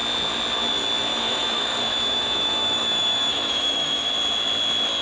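Blender motor of a combined steamer-blender baby food maker running steadily with a high whine, puréeing steamed potato and milk into mash.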